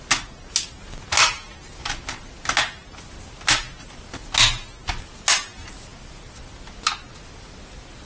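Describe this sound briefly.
Plastic palmrest cover of a Toshiba Satellite C670D laptop being pressed down so its clips snap into place: a run of sharp plastic clicks, two of them much louder than the rest.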